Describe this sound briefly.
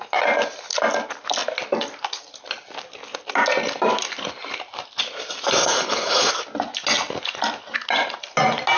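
Metal spoons and chopsticks scraping and clinking in stainless steel bowls, mixed with chewing, as the last of the rice is scraped out of the nearly empty bowls.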